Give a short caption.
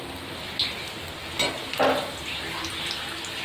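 Batter-coated cauliflower fritters deep-frying in hot oil in a steel kadai: a steady sizzle with frequent sharp crackles and a few louder pops.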